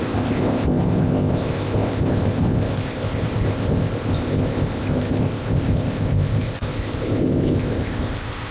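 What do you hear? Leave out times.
Steady rain hitting a window pane.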